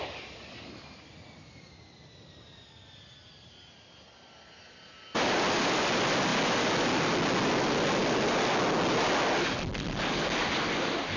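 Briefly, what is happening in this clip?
F-35B fighter's jet engine.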